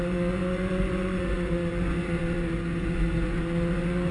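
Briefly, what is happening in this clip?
Snowmobile engine running steadily at cruising speed.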